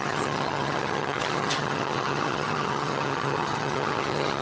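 Steady rushing cabin noise inside an Airbus A380 on the ground, with a couple of light clicks about one and a half seconds in.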